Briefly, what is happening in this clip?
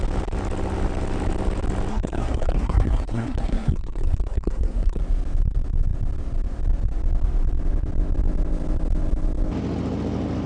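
Outboard motor of a Ranger bass boat running at speed across open water, its drone mixed with wind and rushing water.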